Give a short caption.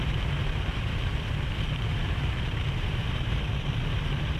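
Skydiving freefall wind rushing over a helmet-mounted camera's microphone: a loud, steady roar.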